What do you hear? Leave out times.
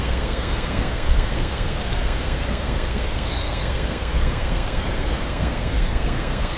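A few faint computer mouse clicks, some in quick pairs, over quiet room hiss.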